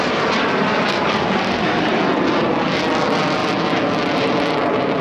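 A Blue Angels F/A-18 Hornet, a twin-engine jet, flies overhead in a steep, smoking climb. Its jet engines make a loud, steady noise throughout.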